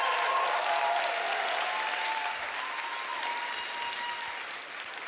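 Audience applauding, the applause dying away over the course of several seconds until only a few scattered claps remain near the end.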